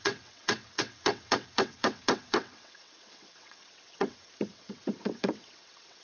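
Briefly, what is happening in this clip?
Hammer driving nails into pine boards.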